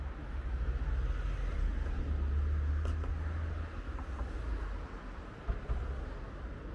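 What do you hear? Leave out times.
Road traffic passing.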